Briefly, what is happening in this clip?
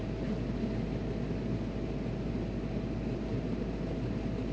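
Steady drone of ship's machinery, deep and unchanging, with a thin steady whine above it.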